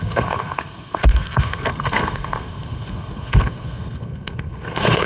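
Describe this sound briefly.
Stones being placed around a small campfire ring: a handful of sharp knocks of rock on rock.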